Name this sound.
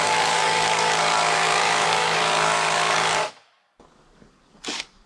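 power drill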